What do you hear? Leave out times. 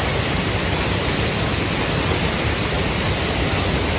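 Niagara Falls' falling water roaring steadily, a constant deep rush of noise heaviest in the low end, without any breaks or changes.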